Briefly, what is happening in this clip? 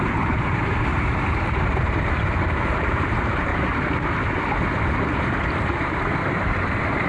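Muddy floodwater rushing and splashing into a clogged curb drain opening as a hand pulls debris from the inlet: a steady wash of water noise.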